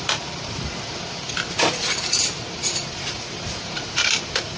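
A screwdriver clicking and scraping against a screw and the engine housing as a screw is driven into the cover of a Honda GX35 trimmer engine: a few short, sharp clicks, the loudest about two seconds in and a small cluster near the end.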